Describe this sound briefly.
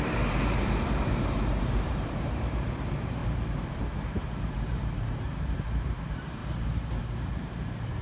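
British Rail HST (InterCity 125) diesel train departing, its Mark 3 coaches rolling past with a steady low rumble of wheels on rail.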